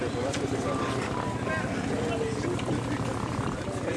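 Enduro motorcycle engines running, a steady low pulsing throughout, with people's voices over them.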